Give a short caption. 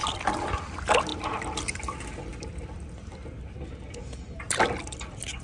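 Peeled garlic cloves being washed by hand in a stainless steel basin of water.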